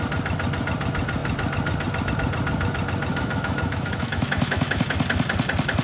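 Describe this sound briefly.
Walking tractor's single-cylinder diesel engine running steadily while pulling a loaded trailer. Near the two-thirds mark it becomes closer and sharper, a fast, even pulsing chug.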